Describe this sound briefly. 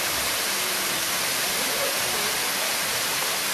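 Waterfall pouring down a rock cliff into a plunge pool: a steady, even rush of falling water.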